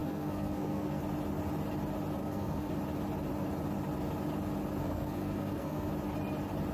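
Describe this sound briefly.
Bosch Serie 6 WAT28490NL 8 kg front-loading washing machine on its spin cycle, the drum spinning fast with a steady motor whine and hum. The sound swells slightly.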